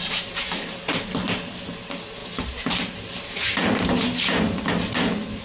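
Scattered light knocks and clatter of a round metal baking tray of dough rounds being handled at the oven, over a faint steady low hum.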